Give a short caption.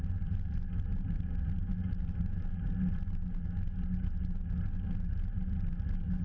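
Steady rumble of wind on a bicycle-mounted GoPro's microphone, with tyre and road noise from the bike being ridden.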